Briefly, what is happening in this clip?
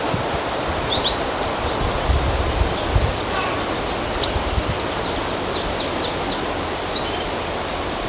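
Small songbirds calling in short high chirps, with two quick trilled songs of rapidly repeated notes, over a steady hiss.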